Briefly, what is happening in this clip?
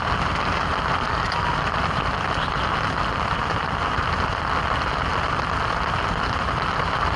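Steady rain falling on the pond, an even hiss made of many small drop ticks.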